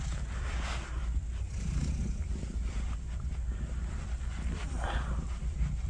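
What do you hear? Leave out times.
A domestic cat purring, a steady low rumble, while a hand strokes its neck, with faint rustles of fingers in its fur.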